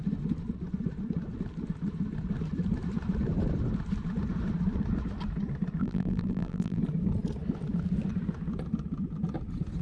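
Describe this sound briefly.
Small boat's outboard motor running steadily at trolling speed: an even low drone.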